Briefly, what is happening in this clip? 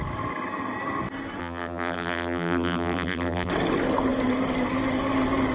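HG P408 Humvee RC truck's stock 550 electric motor and gearbox whining as it drives, the pitch wavering with the throttle over rough noise from the running gear.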